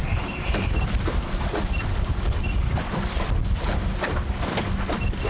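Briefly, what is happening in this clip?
Heavy wind rumbling on the microphone aboard a small open fishing boat at sea, with a few scattered knocks.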